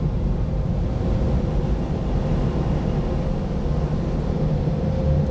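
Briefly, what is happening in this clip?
Automatic car wash machinery, its water spray and drying blowers, heard from inside the car.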